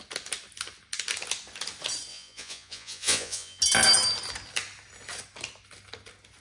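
Quick irregular clicks and taps of containers and utensils being handled while seasoning meat, with one louder rattling clatter about four seconds in.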